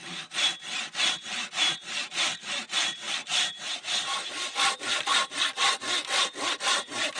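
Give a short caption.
A Silky folding pruning saw cutting through a branch section on a wooden chopping block.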